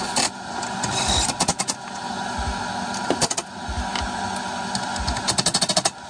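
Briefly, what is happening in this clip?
Cordless drill spinning a socket on an extension bar to turn bolts on a steering rack. It runs in several short spurts, some ending in bursts of rapid clicking, with knocks of tools being handled in between.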